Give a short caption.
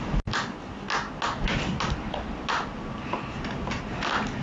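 Thick pomelo rind being pried and torn apart by hand: a faint, irregular run of small snaps and crackles as the peel splits.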